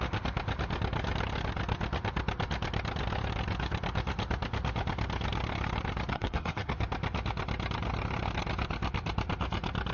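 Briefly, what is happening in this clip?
Tandem tractor's engines running steadily, with a fast, even firing pulse.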